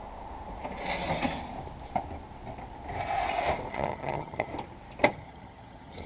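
Desk drawers being slid shut and open: two sliding rasps about two seconds apart, then a few knocks and rattles of the items inside, with one sharp knock near the end.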